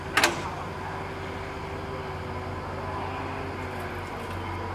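Steady low hum of diesel locomotives. About half a second in there is one short, sharp noise, the loudest thing here.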